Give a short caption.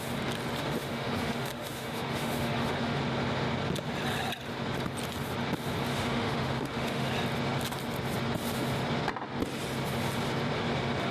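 Cardboard boxes being folded, knocked and sealed with a handheld packing-tape gun: the tape rasping off the roll, with scattered sharp knocks and clicks of handling. Beneath it a steady machine hum.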